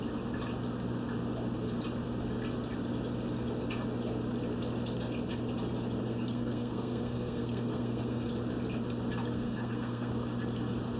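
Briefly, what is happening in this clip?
Aquarium filter running in a turtle tank: a steady low hum with water trickling and dripping, many small drips and bubble ticks scattered throughout.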